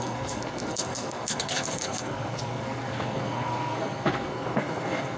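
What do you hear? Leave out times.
Small plastic and metal parts of a toy RC helicopter being handled and pried apart.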